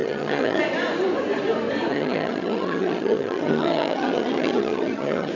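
Many voices chattering at once, overlapping and indistinct, in a large hall: a roomful of students talking among themselves.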